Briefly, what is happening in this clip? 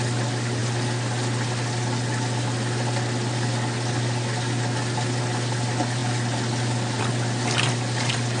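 Magic Chef 20-pound top-load washer in its wash spin/drain: a loud, steady motor hum with water rushing and trickling out as the soapy wash water drains and the basket spins.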